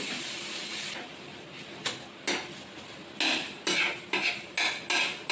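A metal spatula scraping and knocking against a nonstick frying pan, about ten quick strokes, as the thick cooked sandesh mixture is worked in it. A faint steady hiss stops about a second in.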